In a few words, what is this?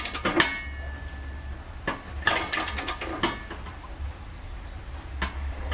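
torque wrench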